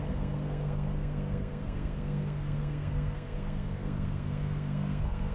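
A steady low machine hum, unbroken throughout.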